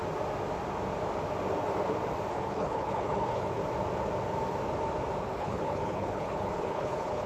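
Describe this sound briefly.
Cabin noise of an SMRT C751B metro train running between stations: a steady rumble of wheels on rail with a steady hum near the top.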